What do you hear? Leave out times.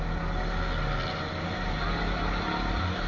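Motorcycle engine running at low speed in city traffic, recorded from the rider's camera, with a steady, uneven low rumble.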